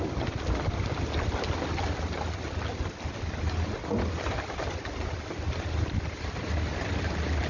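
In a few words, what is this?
rain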